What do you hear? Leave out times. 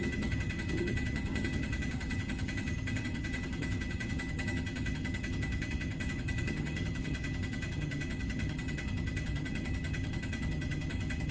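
ER2 electric multiple unit running along the line, heard from on board: a steady low rumble of the running gear with a constant high tone and several lower steady tones over it.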